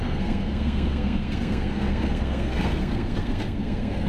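Truck engine and road noise heard inside the cab while driving, a steady low drone.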